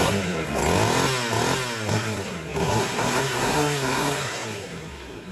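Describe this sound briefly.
Two-stroke chainsaw engine, a bare powerhead without bar or chain, running fast and revved up and down repeatedly.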